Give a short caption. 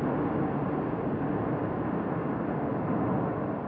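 Madrid Metro Serie 8400 electric train departing the platform.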